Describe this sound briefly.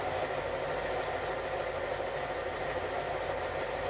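Inboard engine of a Yamaha STR28 boat idling steadily.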